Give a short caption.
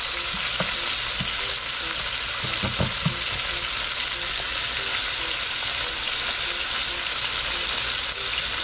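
Turkey neck pieces frying in hot oil in a pot: a loud, steady sizzle, with a few faint knocks.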